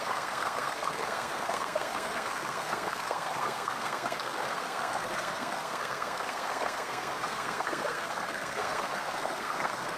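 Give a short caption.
Steady rushing of flowing water, like a stream running over stones, with an even level throughout.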